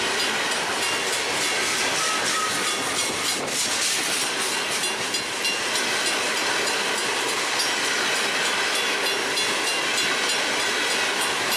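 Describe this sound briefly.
Freight train cars rolling past close by, wheels clacking and rumbling over the rail joints in a loud, steady run.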